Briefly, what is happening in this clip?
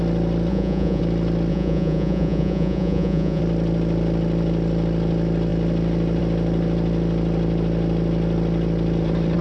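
The gasoline pony engine of a 1942 Caterpillar D2 running steadily at a constant speed.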